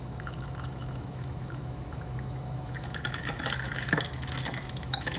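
Turmeric juice poured from a small glass into a glass of almond milk and ice. The pour starts a little past halfway, with a quick run of small splashes and clicks.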